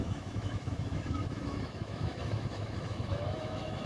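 Low, fluttering rumble of motorboat engines heard across open water, mixed with wind buffeting the microphone.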